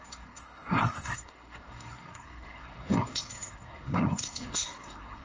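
Metal dog collar tags jingling in short bursts as the dog moves, with three short low sounds from the dog about a half, two and a half and three and a half seconds in.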